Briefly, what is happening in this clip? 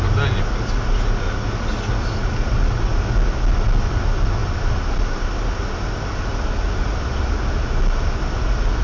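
Car driving on a snowy road, heard from inside the cabin.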